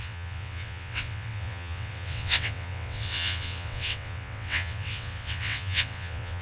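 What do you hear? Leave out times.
Fingers scraping and digging through gravelly sediment, with irregular clicks of small stones, as a fossil shark tooth is worked loose from the bank. A steady low rumble runs underneath.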